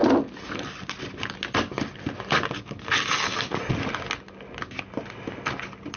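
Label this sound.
packaging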